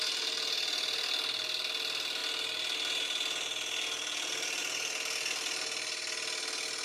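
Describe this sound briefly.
Scroll saw running, its No. 3 Pegas reverse-tooth blade cutting through a wooden board. A steady motor hum lies under the hiss of the cut.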